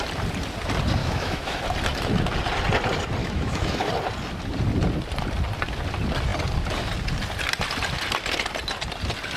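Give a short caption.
Blocky aa lava flow front advancing and crackling, with a dense run of clinks and small cracks as the cooled crust breaks and its blocks shift and tumble.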